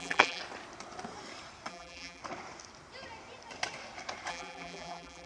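Skateboards on concrete: wheels rolling with sharp clacks of boards hitting the ground, two loud ones about half a second apart near the start, then scattered lighter ones.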